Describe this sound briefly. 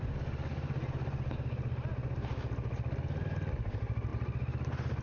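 Kawasaki Versys 650's parallel-twin engine running steadily while the motorcycle is ridden at an even pace.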